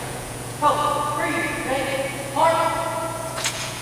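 A voice calling out two long, drawn-out drill commands to a Navy color guard, the second stepping up in pitch, followed by a sharp click near the end.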